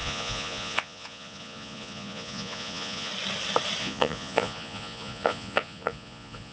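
Onions and paste sizzling in oil in a clay pot while a metal spoon stirs and scrapes through them. In the second half a run of sharp clicks comes faster toward the end.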